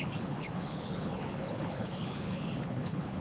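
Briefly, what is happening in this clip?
A looped birdsong recording.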